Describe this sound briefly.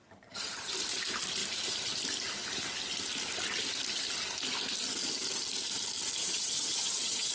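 Bathroom sink faucet running while a face is rinsed of scrub.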